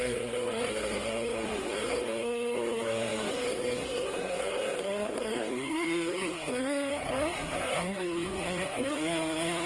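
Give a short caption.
1979 Suzuki RM125's two-stroke single-cylinder engine under riding load, its pitch climbing and dropping again and again as the throttle is opened and shut through the corners and straights, with wind noise on the helmet microphone.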